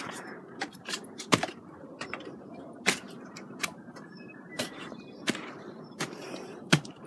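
Footsteps on a dirt forest trail: sharp, irregular steps about one or two a second.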